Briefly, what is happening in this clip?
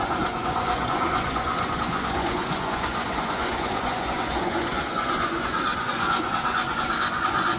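Tinplate model trains running on three-rail track.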